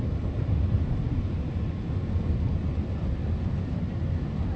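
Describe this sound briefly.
Alishan Forest Railway narrow-gauge passenger train running, heard from inside the carriage as a steady low rumble of wheels on the track.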